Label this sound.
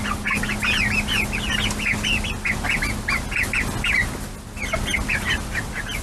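chicken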